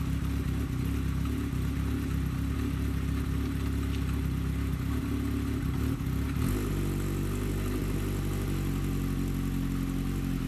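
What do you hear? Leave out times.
Kawasaki KZ650's air-cooled inline four-cylinder engine running through a Delkevic 4-into-1 megaphone exhaust as it warms up after a cold start. It runs unevenly at a raised speed.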